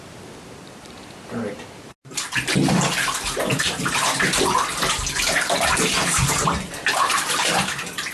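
Water splashing and sloshing in a filled bathtub as a person moves and thrashes in it. It starts suddenly about two and a half seconds in and cuts off abruptly near the end.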